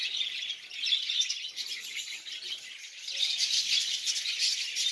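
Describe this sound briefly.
A colony of lovebirds chirping continuously: dense, overlapping, high-pitched chatter that thins briefly a couple of times.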